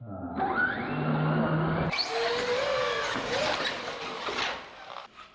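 Traxxas radio-controlled trucks' electric motors whining and rising in pitch as they accelerate hard, starting abruptly and falling away about four and a half seconds in.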